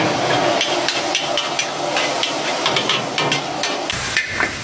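Metal spatula clanking against a wok while noodles are stir-fried, irregular knocks about three or four a second over a steady sizzle of frying.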